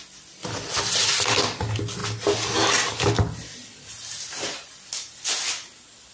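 Handling noise as a condenser microphone in a metal shock mount and its cable are moved and laid out on a tabletop: rustling, scraping and light knocks for about three seconds. A few soft clicks follow.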